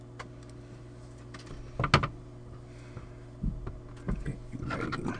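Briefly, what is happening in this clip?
Small clicks, taps and scrapes of hands and tools working on a UPS circuit board over a steady low hum.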